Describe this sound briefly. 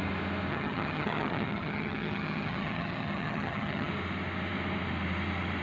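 Hitachi crawler excavator's diesel engine running steadily under load as the machine drags itself forward out of mud with its bucket.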